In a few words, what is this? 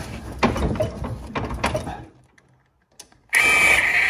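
cordless drill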